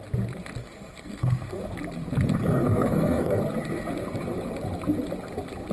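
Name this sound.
scuba bubbles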